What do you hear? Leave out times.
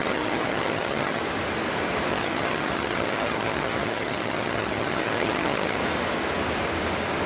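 Heavy rain pouring onto leaves and a paved yard, a dense, even hiss that holds steady without a break.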